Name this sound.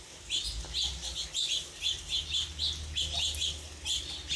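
finch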